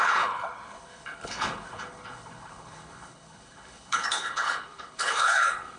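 Iron weight plates scraping along a barbell's sleeve as they are slid off, stripping weight for a drop set. The loudest scrape comes right at the start, with two shorter ones about four and five seconds in.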